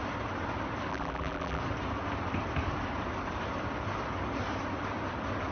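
A steady, even hiss of background noise, with no distinct sounds standing out.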